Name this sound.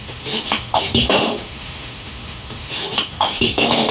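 wok ladle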